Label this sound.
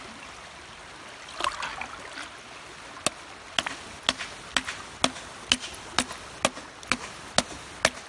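stake hammering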